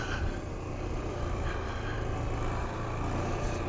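Yamaha Grizzly 450 ATV's single-cylinder four-stroke engine running steadily under load as it climbs a hill, with a few brief knocks from the ride.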